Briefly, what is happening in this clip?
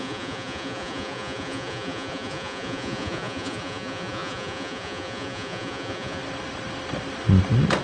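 Desktop PC running with a steady hum from its cooling fans.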